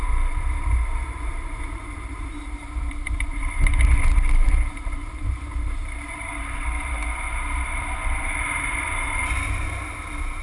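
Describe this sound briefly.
Subaru Forester driving through town, heard from inside the cabin: steady engine and tyre rumble with a constant hum.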